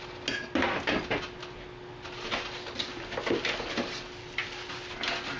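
Loose metal table-saw accessory parts clinking and clattering, with cardboard and plastic packaging rustling as they are handled and lifted out of a box: a run of irregular knocks and rattles.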